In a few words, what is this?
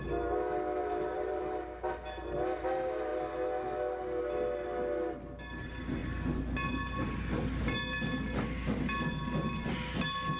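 steam locomotive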